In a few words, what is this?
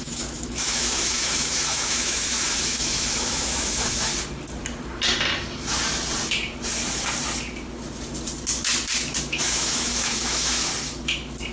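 aerosol spray can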